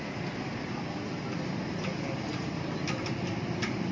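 Steady street and traffic noise at a roadside food stall, with a few sharp clicks about three to four seconds in.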